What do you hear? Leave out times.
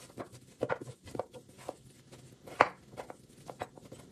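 Chef's knife peeling and cutting a raw rutabaga on a wooden cutting board: irregular scraping strokes through the hard root and light knocks of the blade on the board.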